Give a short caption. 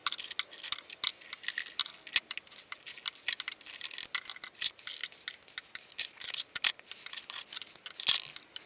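Lipstick cases clicking and tapping as they are lifted out of a drawer and set down one after another on a hard cabinet top, knocking against each other, with many quick clicks in an uneven rhythm.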